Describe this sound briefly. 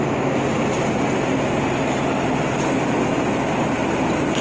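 Steady drone of a ship's machinery filling a steel cargo deck.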